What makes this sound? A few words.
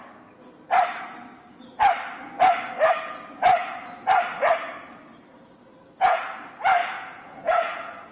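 dog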